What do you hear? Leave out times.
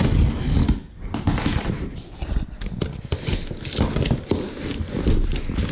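Knife slitting the packing tape and cardboard along a shipping box's seams, with scraping, crackling cardboard and knocks as the box is turned over and its flaps pulled apart.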